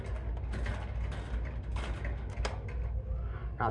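Hand wire strippers gripping and pulling at the insulation of a fluorescent ballast wire: a scatter of small faint clicks and scrapes, one a little sharper just past halfway, over a steady low hum. The notch is the wrong size for the wire.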